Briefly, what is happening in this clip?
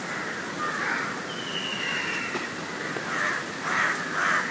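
Crows cawing over and over.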